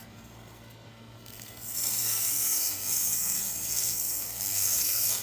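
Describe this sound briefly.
Laser cleaner's beam ablating oil and grime off a steel Porsche connecting rod: a loud, hissing crackle, which means it is still burning off debris.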